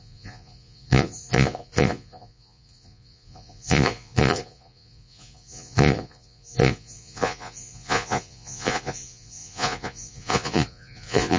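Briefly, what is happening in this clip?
Broad-bladed knife chopping red chillies and garlic cloves on a wooden cutting board. A few separate chops come first.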